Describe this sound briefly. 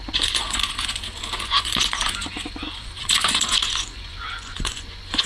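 A plastic 'crazy circle' track-and-ball cat toy clatters as a cat bats the ball around its track. The rattling comes in several bursts.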